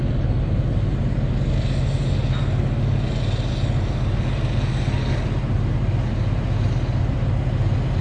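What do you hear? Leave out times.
Steady low engine drone heard from inside a vehicle's cab.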